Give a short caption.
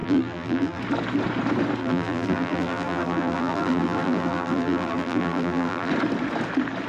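Mobility scooter rolling along a gravel trail: a continuous crackling crunch of its tires on the gravel, mixed with the rattle of the scooter.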